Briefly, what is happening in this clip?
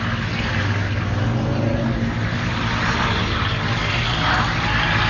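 Busy street traffic led by the steady low hum of auto-rickshaw engines running close by.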